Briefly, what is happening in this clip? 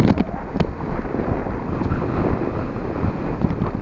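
Steady wind rush on the microphone from riding a bicycle, with a few sharp clicks or knocks scattered through.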